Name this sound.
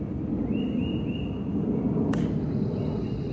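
golf club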